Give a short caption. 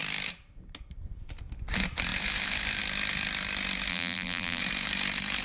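Cordless power driver running two bolts into the threaded puller holes of a Toyota Land Cruiser FJ60 rear brake drum, jacking the drum off the hub.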